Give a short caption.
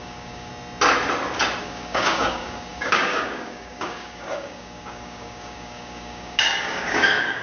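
Sheet-metal front cover panel of an Olson oil furnace being worked loose and lifted off: scattered metallic clicks and knocks.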